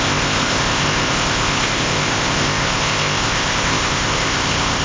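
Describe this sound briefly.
Helicopter in flight: a loud, unchanging drone of engine and rotor noise with a strong steady low hum.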